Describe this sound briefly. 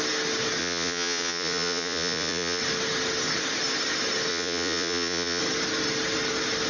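Okuma MILLAC 800VH 5-axis CNC machining center running.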